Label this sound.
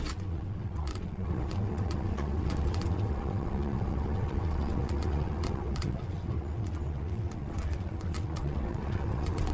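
bus engine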